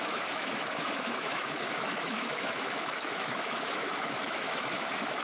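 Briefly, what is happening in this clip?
Shallow mountain stream running over stones in a steady rush.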